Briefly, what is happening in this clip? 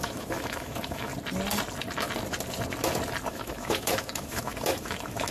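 Pot of beef stew broth bubbling, a steady low simmer with scattered sharp pops of bursting bubbles.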